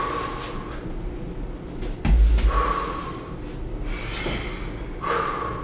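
Heavy breathing of people doing chair tricep dips: three forceful breaths about two and a half seconds apart, in time with the dips. A low thump comes about two seconds in.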